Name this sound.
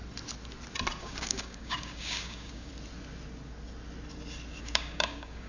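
packaging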